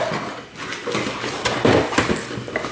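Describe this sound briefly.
Cardboard box and clear plastic insert of a Pokémon card collection box being handled and pulled open: irregular rustles, scrapes and clicks throughout.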